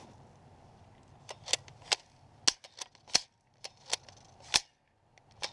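Pump-action airsoft gun firing plastic BBs, worked with the trigger held down and the gun pumped for each shot. About one and a half seconds in, an uneven string of about a dozen sharp snaps begins.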